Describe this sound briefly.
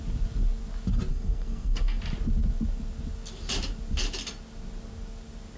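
Typewriter being typed on in quick bursts of key strikes, with pauses between them. In one longer pause there is a low rumble, and a steady low electrical hum runs underneath.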